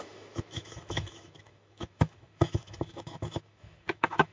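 Irregular sharp clicks and short scratches from a small metal tool picking and gouging into a horse chestnut, loosening crumbs of its white flesh.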